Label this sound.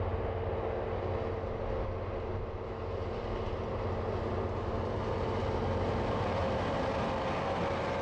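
freight train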